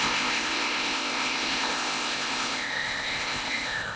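Food processor motor running while it purees pesto, a loud steady whine. Its pitch sags briefly about three seconds in, then it winds down and stops near the end.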